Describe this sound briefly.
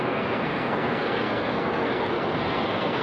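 McDonnell Douglas MD-11F freighter's three jet engines at takeoff climb thrust as it passes close by.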